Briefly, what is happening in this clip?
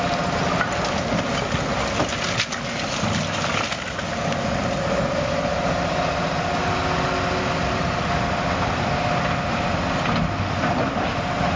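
Diesel engines of heavy demolition machinery, a tracked excavator and a dump truck, running steadily, with a few short knocks.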